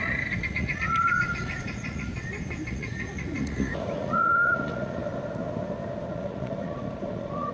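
Frogs calling at night. A rapid trill of clicking notes runs for the first two seconds or so, with short rising calls about a second in and, loudest, about four and a half seconds in.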